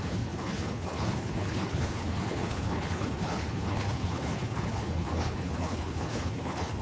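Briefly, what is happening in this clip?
Dirt late model's 602 crate V8 running close by with a steady low note.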